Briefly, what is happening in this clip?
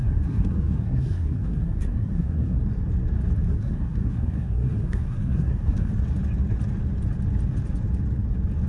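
Cabin rumble of a Boeing 787-9 rolling out on the runway after touchdown: a steady, deep rumble of the wheels and airframe that eases slightly as the jet slows.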